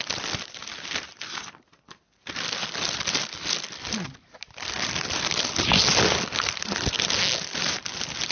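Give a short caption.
Thin plastic mailing bag crinkling and rustling as it is unwrapped by hand.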